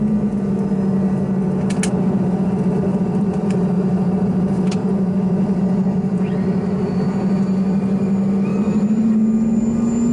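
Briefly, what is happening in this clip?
Cabin noise of a Bombardier CRJ-200 on approach, from its two rear-mounted GE CF34 turbofans.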